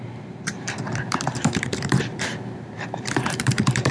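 Typing on a computer keyboard: a string of separate keystrokes starting a little under a second in, with a quick run of keys near the end.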